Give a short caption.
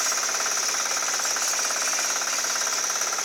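Hand tractor's small single-cylinder diesel engine running loud with a rapid, steady hammering beat while its rotary tiller churns through soil and crop stubble.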